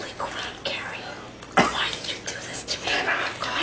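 An Uno card laid down onto the discard pile on a wooden floor, with a sharp slap about two seconds in, amid soft card handling and quiet whispering.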